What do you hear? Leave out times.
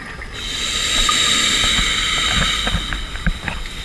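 A scuba diver's regulator through two breaths, each a gurgling rush of exhaust bubbles and a hissing draw of air through the regulator, with short pauses between.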